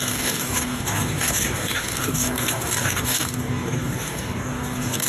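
Scattered sharp clicks and scrapes of hard crab shells and claws in a bin of live blue crabs being picked through, over a steady low hum.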